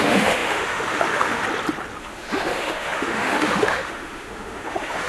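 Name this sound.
sea waves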